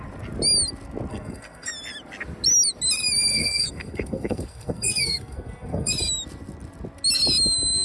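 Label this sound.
gull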